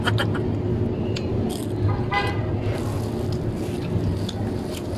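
Steady low background hum with a vehicle horn tooting once, briefly, a little over two seconds in, and light crinkling of a plastic bag of cooked rice being handled.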